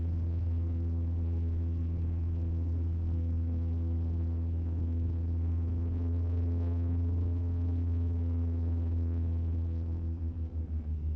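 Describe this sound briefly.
Cessna 172's engine and propeller droning steadily inside the cabin in cruise flight.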